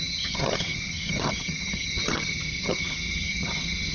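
Steady evening chorus of insects and frogs, a high-pitched drone that holds level throughout, with two faint clicks in the middle.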